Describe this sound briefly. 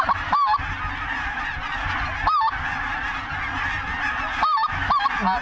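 Huge flock of geese flying overhead, hundreds honking and calling at once in a dense, continuous chorus.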